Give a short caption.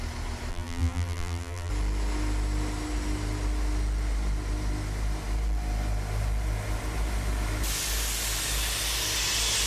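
CAF-built NIR Class 4000 diesel multiple unit moving slowly past at close range.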